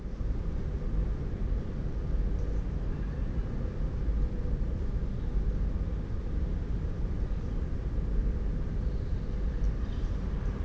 10:26 Berlin Bürknerstr., backyard window - Hinterhof / backyard ambience
it was meant as a test, but these both pidgeons communicating are worth to keep.